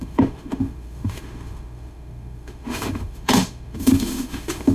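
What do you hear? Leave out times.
Cellophane shrink-wrap being torn and crinkled off a sealed trading-card box, with sharp crackles and a few taps from handling the cardboard box.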